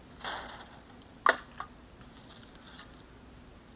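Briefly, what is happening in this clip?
Plastic buckets and a metal mesh sieve being handled while sifting wood ash.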